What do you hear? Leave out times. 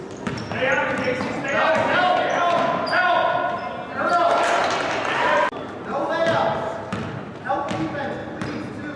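Basketball dribbling and bouncing on a hardwood gym floor during a youth game, with repeated sharp bounces and shouting voices from the players and spectators, echoing in the large hall.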